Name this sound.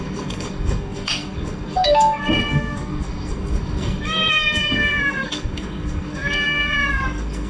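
cat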